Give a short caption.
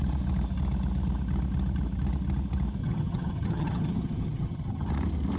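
A Harley-Davidson Dyna's air-cooled V-twin, built out to 107 cubic inches with Woods 777 cams and a ported throttle body, idling steadily through its exhaust. Late on, a single throttle blip rises and falls.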